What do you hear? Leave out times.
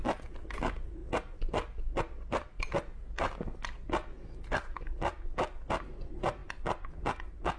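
Close-miked mouth sounds of someone chewing a mouthful of small black fish roe.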